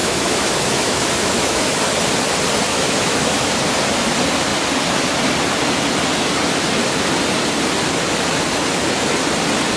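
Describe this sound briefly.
Waterfall pouring over rocks into a plunge pool, with water rushing down a rocky stream: a steady, loud rush of falling water.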